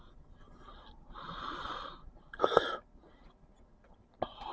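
A person's noisy breaths close to the microphone: several drawn-out breaths, with a sharper one about two and a half seconds in.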